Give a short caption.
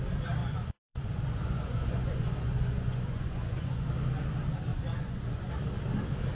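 Seafood market stall ambience: a steady low rumble under murmured background voices, with scattered short clicks and plastic-bag rustles as fish are handled and bagged.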